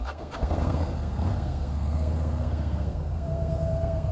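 Harley-Davidson V-twin engine running. It picks up about half a second in, then runs steadily at low speed as the bike is ridden slowly.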